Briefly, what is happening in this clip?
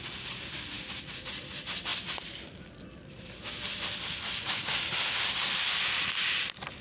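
Granular fertilizer pouring from a packet onto a heap of granules on a woven plastic sack.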